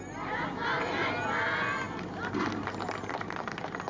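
A group of voices, children's among them, shouting together for about two seconds, then a run of irregular sharp clacks.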